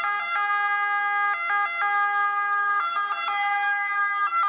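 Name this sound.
siren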